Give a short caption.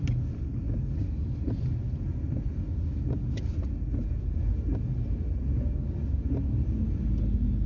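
Steady low rumble of a car driving, heard from inside the cabin: engine and tyre noise on the road, with a couple of faint ticks.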